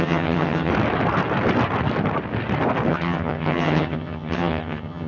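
Wind buffeting the microphone of a moving vehicle: a loud, rough, steady rush with gusty swells, vehicle noise beneath.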